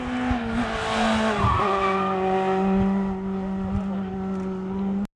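Rally car engine passing close at speed, its note dropping in steps over the first two seconds and then holding steady as the car goes by, with tyre noise from the road. The sound cuts off suddenly near the end.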